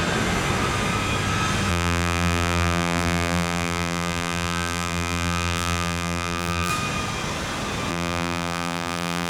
Zhongxing N. St., Sanchong Dist., New Taipei City - Outside the factory
the voice of the factory, Traffic Sound
Zoom H4n +Rode NT4
Sanchong District, New Taipei City, Taiwan, February 2012